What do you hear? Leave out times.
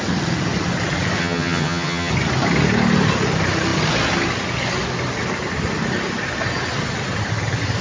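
Road traffic of cars and motorcycles running past on a wet road, a steady drone of engines and tyres.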